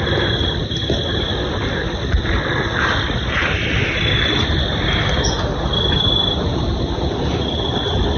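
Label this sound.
cricket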